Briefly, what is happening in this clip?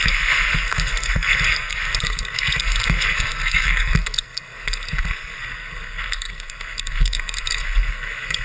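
Wind rumbling on the helmet camera's microphone as a mountain bike rides fast down a dirt trail, with the hiss of tyres on packed dirt and scattered knocks and rattles from the bike over bumps.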